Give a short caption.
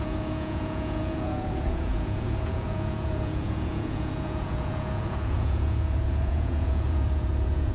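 Hitachi Zaxis 130 excavator's diesel engine and hydraulics working under load, heard from inside the cab as the bucket digs and lifts clay.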